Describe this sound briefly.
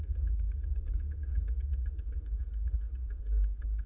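Wind buffeting the microphone of an action camera on a moving bicycle, a continuous low rumble mixed with road noise from riding over asphalt.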